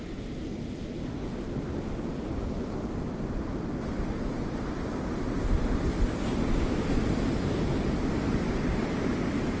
Soundscapes > Nature
Ocean Waves Crashing on the Coast of Big Lagoon, Redwoods
Roaring ocean waves splashing on a gloomy grey afternoon on the Redwoods Coast of Northern California